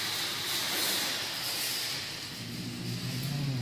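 Claw machine's motors running as the claw drops onto the plush and winches back up: a steady mechanical whir with hiss, joined about two-thirds of the way in by a low steady hum.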